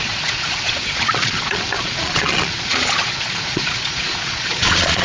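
Hands washing lettuce in a steel bowl of water: sloshing and trickling, with a few sharp clicks. Near the end a louder stretch begins with a knife chopping limes on a wooden board.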